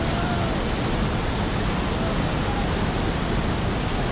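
Steady, loud rush of Niagara Falls water crashing down close by, an even noise with no let-up.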